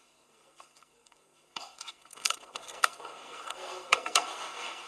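Clear adhesive tape being pulled off a plastic tape dispenser and handled. A noisy rustle with sharp clicks starts about two seconds in.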